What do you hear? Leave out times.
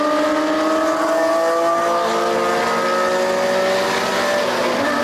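2005 BMW E46 M3's S54 straight-six, fitted with aftermarket headers and a Magnaflow exhaust, pulling hard on a race track.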